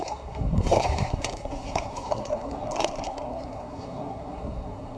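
Small European sea bass thrashing and splashing at the water surface as it is drawn in on the line, with irregular splashes, busiest in the first second or so.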